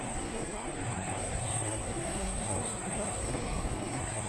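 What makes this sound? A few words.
insect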